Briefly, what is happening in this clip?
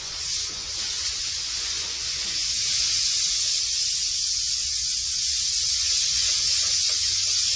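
High-pressure water jet hissing as it is sprayed against the metal panels and tracks of a combine harvester. The hiss swells and dips as the spray moves over different surfaces.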